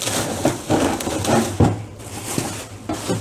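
Clear plastic wrapping crinkling and rustling in irregular bursts as it is pulled back off a monitor in its box, with one sharp knock about halfway through.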